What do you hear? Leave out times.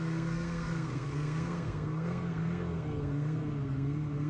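Snowmobile engine running steadily at trail-riding speed.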